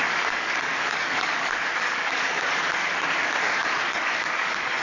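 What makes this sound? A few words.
applause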